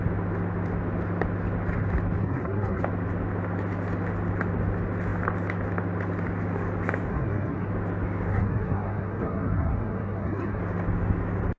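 Colour-sheet paper being folded and creased by hand: scattered faint crinkles and taps over a steady low hum and hiss. The sound cuts out briefly near the end.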